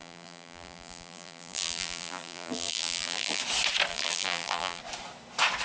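Paper map sheets being handled and swapped: a run of sharp rustles and flaps from about one and a half seconds in, loudest around the middle, then stopping near the end.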